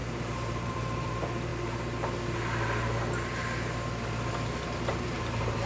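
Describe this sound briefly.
JCB 3DX backhoe loader's diesel engine running under load while the backhoe digs soil and dumps it into a tractor trolley.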